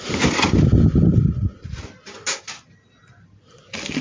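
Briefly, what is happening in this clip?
A cardboard box and its plastic wrapping being torn open and handled: tearing, crinkling and rustling in irregular bursts.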